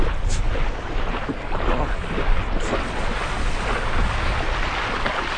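Wind buffeting the microphone in a steady low rumble, over the wash of small waves breaking on the shore.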